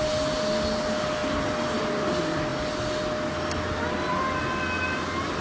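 Steady background hum and noise, with a faint low, wavering cat yowl beneath it in a territorial standoff, and a faint higher call about four seconds in.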